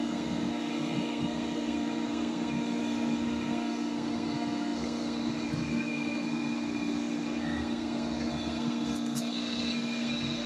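Steady machine hum with a strong low tone, with one faint click about eight and a half seconds in.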